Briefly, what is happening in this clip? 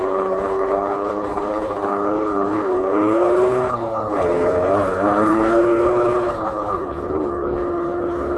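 1972 Yamaha LT2 100's single-cylinder two-stroke engine running while riding, its pitch climbing and dropping with throttle and gear changes.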